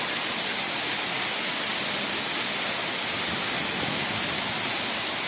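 Waterfall rushing steadily as white water pours down over rocks.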